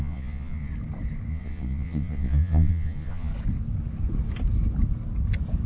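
Wind rumbling on the microphone and water slapping against a plastic kayak hull on choppy water. For the first half a faint steady whine comes from a spinning reel being cranked to retrieve a lure; it stops about three seconds in, and a few light clicks follow.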